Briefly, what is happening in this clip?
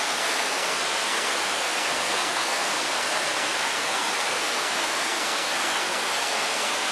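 Small cascade of a rocky stream pouring over boulders into a pool: a steady, unbroken rush of water.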